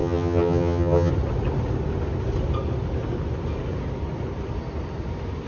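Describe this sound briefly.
Street traffic rumbling steadily.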